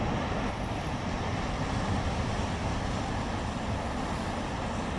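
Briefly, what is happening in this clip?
Heavy ocean surf breaking and churning against rocks.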